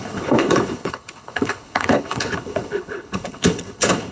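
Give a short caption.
Irregular clicks and short rustles from a plastic phone wall charger and its USB cable being handled and untangled.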